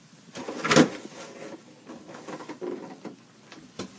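Rummaging among stored things: objects knocked and shifted about with rustling, one loud knock about a second in and a sharp click near the end.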